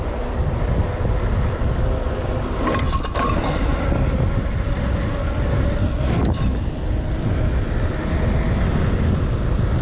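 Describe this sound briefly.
Mountain bike riding on asphalt: wind buffeting the microphone and the tyres rolling make a steady low rumble, with a faint hum that slowly rises in pitch as speed builds.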